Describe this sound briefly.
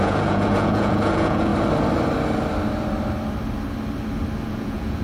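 Live-tooled indexable milling cutter on a CNC lathe milling flats on a 4340 steel bolt blank under coolant.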